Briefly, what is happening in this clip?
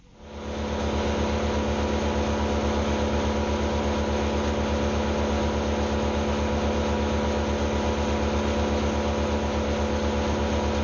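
Two-stroke chainsaw held at high revs while cutting up the felled maple trunk.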